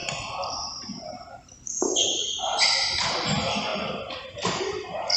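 Badminton play on a court: a sharp racket-on-shuttlecock hit about one and a half seconds in, and short high-pitched squeaks of shoes on the court floor.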